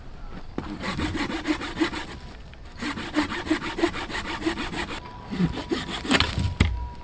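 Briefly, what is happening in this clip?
Hand saw cutting a dead branch for firewood, in two runs of quick back-and-forth strokes with a short pause between.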